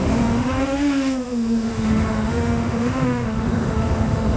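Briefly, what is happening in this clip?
MJX Bugs 3 quadcopter's brushless motors and propellers buzzing in flight, heard from a camera mounted on the drone; the pitch wavers up and down as the throttle changes.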